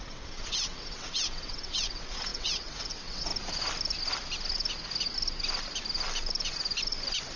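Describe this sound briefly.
A steady high insect buzz from the grass under a long run of short, sharp chirping alarm calls.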